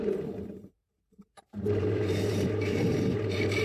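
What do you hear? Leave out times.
Wood lathe running with a steady motor hum while a tool or abrasive rubs and scrapes against the spinning paduk blank.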